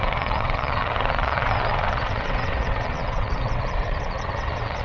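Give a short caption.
Boeing 767-300 jet airliner's turbofan engines running as it taxis.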